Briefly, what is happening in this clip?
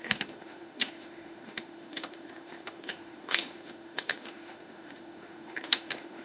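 Close-up chewing and eating sounds: scattered wet mouth clicks and smacks with occasional crunches, over a faint steady hum.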